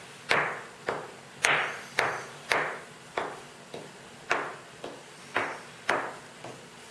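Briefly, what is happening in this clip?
Steady tapping on a tabletop.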